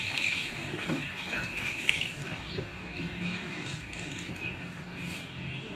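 Water running from a washbasin tap in a steady stream, with small splashes as an item is rubbed and rinsed by hand under it.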